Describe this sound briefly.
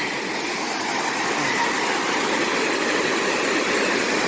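Creek water rushing over rocks in small rapids, a steady, even rush of whitewater.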